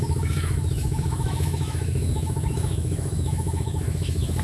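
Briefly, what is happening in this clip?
A small engine running steadily with a fast low throb, unchanging throughout.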